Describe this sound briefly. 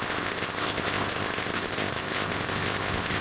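Rain falling steadily in an even, unbroken hiss.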